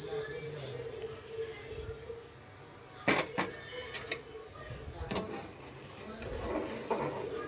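Crickets trilling steadily in a high, slightly pulsing tone, with a few sharp clinks of a metal spoon against the pot as the milk and rice are stirred, the loudest a little over three seconds in.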